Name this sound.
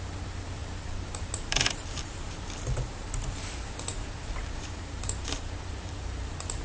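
computer mouse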